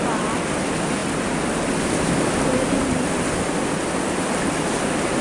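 Sea surf washing onto a sandy beach: a steady rush of breaking waves.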